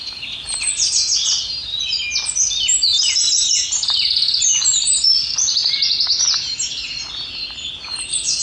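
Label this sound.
songbirds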